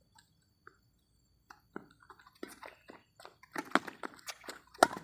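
Badminton rally on a concrete court: sharp clicks of rackets hitting the shuttlecock mixed with shoes scuffing and scraping on gritty concrete, sparse at first and busy from about two seconds in. A sharp crack about five seconds in is the loudest.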